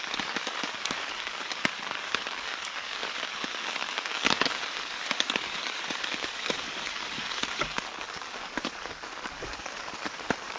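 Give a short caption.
Rain falling on a tent, heard from inside.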